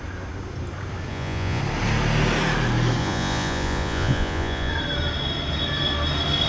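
Police motorcycle engines growing steadily louder as the motorbikes approach along the road. About four seconds in, a steady high whine joins the engine noise.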